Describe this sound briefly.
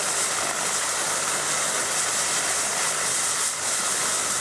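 Eurocopter BK 117 rescue helicopter running on the ground before takeoff: twin turbine engines giving a steady high whine and rush, with the rotors turning.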